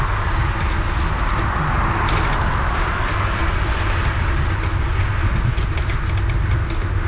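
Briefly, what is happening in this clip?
Wind buffeting the microphone of a moving bicycle, with the rush of passing traffic swelling and fading several times and scattered light clicks.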